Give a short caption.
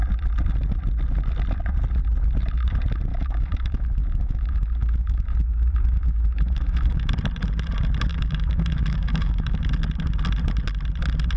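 Mountain bike running fast over a rough dirt trail: a constant low rumble of wind on the camera's microphone, with the rattle and clatter of the bike and tyres over the ground.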